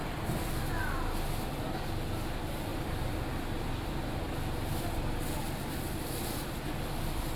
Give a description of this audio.
Walking through the traditional market, Binaural recordings, Sony PCM D50